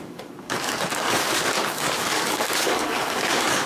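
Packaging crinkling and rustling as it is handled, starting under a second in as a dense crackle of small crinkles.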